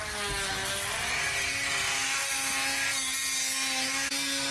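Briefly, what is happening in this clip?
Dremel rotary tool with a cutoff wheel cutting through a plastic bumper valance: a high whine that wavers in pitch as the wheel bites and is eased off.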